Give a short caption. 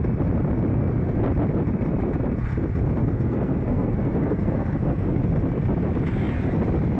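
Steady wind rushing over the microphone together with the running noise of a moving open vehicle, a motorcycle tricycle, travelling at road speed.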